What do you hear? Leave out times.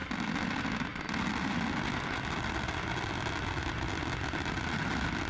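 Fireworks finale.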